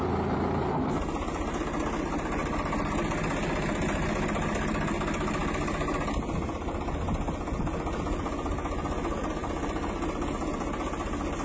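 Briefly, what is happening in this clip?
Tractor engine sound running at a steady idle-like chug.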